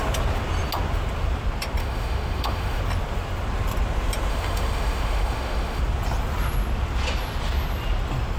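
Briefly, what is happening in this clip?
Irregular sharp metal clicks and clinks from a hand tool and bolts being fitted on a diesel truck engine's injection pump, over a steady low rumble.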